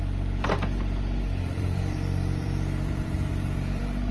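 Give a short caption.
Mini excavator's diesel engine running steadily under hydraulic load while the bucket digs soil.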